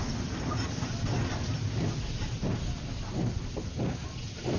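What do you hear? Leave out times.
SY-class 2-8-2 steam locomotive working a loaded coal train, with a steady rhythm of exhaust beats over a low rumble and steam hissing.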